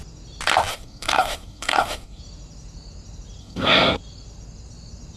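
Four short, sharp hits about half a second apart, then a brief soft rushing sound, and one more sharp hit at the end, over a faint steady high-pitched tone.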